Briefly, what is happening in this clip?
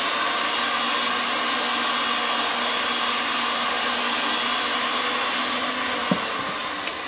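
Ridgid 300 power threading machine running steadily, spinning three-quarter-inch steel pipe while a wheel pipe cutter on its carriage is cranked into the pipe.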